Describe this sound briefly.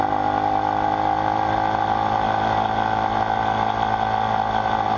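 Honda SL90's small single-cylinder four-stroke engine running under way.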